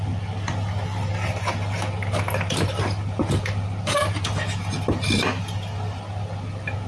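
Small clicks, taps and rustles from hands working wires at a metal RCA jack terminal, with a brief ringing metal clink about four seconds in and two sharper taps soon after, over a steady low hum.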